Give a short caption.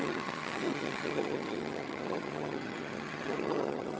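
Kubota DC-105X rice combine harvester running steadily while cutting, its engine and threshing machinery making a continuous mechanical drone.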